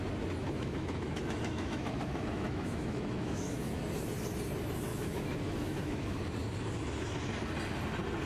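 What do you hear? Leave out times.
Double-stack container train's loaded well cars rolling past close by: a steady loud rumble of steel wheels on the rails, with scattered clicks as the wheels pass over the track.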